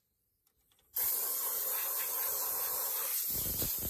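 Compressed air hissing from an air blowgun, blowing dust out of the radiator and vents. A short blast stops just after the start; after about a second of silence a steady blast starts and holds until near the end.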